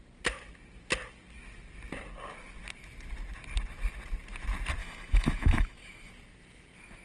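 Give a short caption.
Footsteps moving over dry leaf litter with the head-mounted action camera bumping and rubbing, in irregular bursts.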